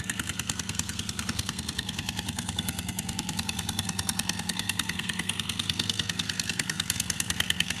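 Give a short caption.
16 hp diesel engine running steadily, its exhaust beating in a fast, even rhythm.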